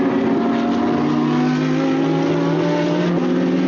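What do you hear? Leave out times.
Several GT3 and touring race cars accelerating hard, their engines overlapping and climbing in pitch.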